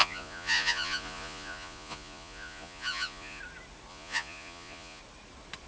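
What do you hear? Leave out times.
Wild geese honking in repeated bursts of calls as a small flock flies overhead.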